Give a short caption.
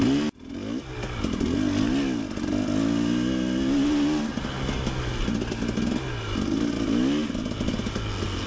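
Dirt bike engine revving up and down again and again as the throttle is worked and gears change through the rise and fall of the trail.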